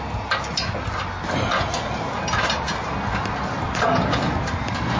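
Scattered small metallic clicks and clinks as a bolt and washer are threaded in by hand against a steel brush-guard mounting bracket. A sharper metal knock comes about four seconds in.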